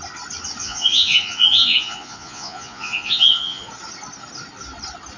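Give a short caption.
Yellow-vented bulbul calling at its nest: three short bursts of bubbly, warbling notes.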